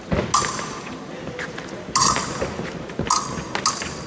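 Épée blades clashing: four sharp metallic clanks with a brief ring, one about half a second in, one near the middle and two close together later on.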